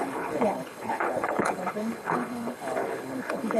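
Muffled, indistinct voices of people talking, broken by a few sharp clicks.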